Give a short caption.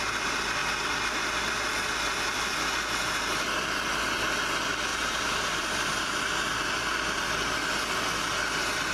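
MAPP gas hand torch burning with a steady hiss as its flame is held on a padlock body.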